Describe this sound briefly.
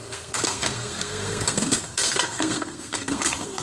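Metal pot lid being handled and set on a cooking pot: a run of clinks and knocks of metal on metal, with short scrapes, over a steady low hum.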